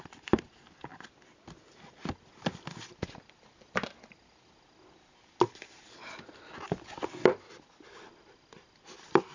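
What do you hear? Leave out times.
Fingers tapping and brushing along the spines of books on a shelf: irregular clicks and soft rustles that come in clusters with short quiet gaps.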